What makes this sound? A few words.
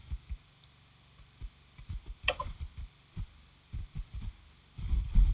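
wind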